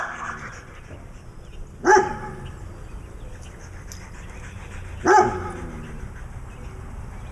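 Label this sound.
dog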